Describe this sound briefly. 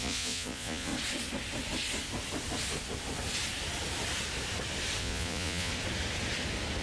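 Narrow-gauge steam train (locomotive BLJ 5 Thor) passing slowly.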